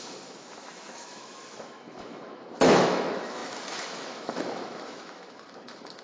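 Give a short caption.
Fireworks going off all over the city: a continuous din of distant bangs and crackles with irregular louder nearby bangs.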